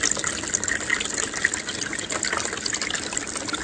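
Water running steadily over the ribbed low-profile V-mat on top of a stacked cube gold sluice. It makes a continuous trickling wash with many small splashes.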